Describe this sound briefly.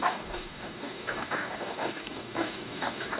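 Labrador retriever puppies squeaking and whimpering faintly, many short high squeaks overlapping, as they crawl over one another jostling to nurse.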